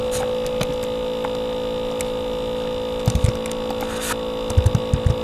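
Steady electrical mains hum from the recording setup, with a few soft clicks and low thumps about halfway through and again near the end.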